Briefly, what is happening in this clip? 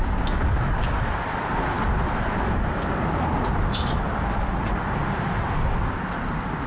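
Steady noise of road traffic, with a few short clicks.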